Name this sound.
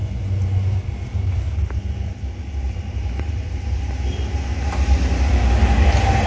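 background noise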